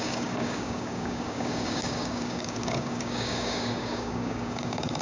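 Fillet knife cutting along a permit's backbone and ribs: faint scraping with a few light ticks, then a quick run of crackling clicks near the end as the blade goes through bone. A steady low hum runs underneath.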